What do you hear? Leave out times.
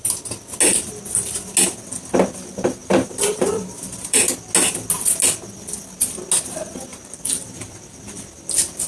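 Two people eating noodles quickly with forks: irregular clicks of the forks against their plates, with slurping and chewing in between.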